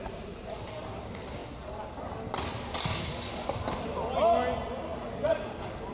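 Steel longswords striking in a fencing exchange: a few sharp clashes and knocks, about two and a half to three and a half seconds in, the strongest ringing briefly. They are followed by a man's short shouted calls.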